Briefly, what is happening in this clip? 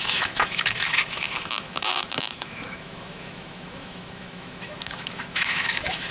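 Pages of a hardcover CD booklet being turned by hand.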